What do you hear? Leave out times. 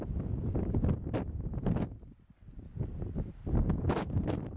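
Wind buffeting the microphone in loud, uneven gusts, with brief lulls.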